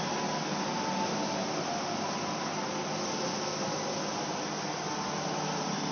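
Automatic car wash heard from inside the car: a steady rush of water spray on the glass with machinery running. The spray hiss gets louder about three seconds in and again near the end.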